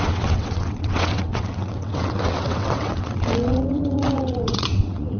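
Plastic mailer bags and plastic-wrapped packages crinkling and rustling as they are handled and unpacked by hand. About three and a half seconds in, a short voiced sound rises and falls.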